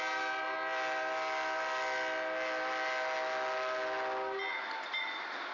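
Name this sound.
train horn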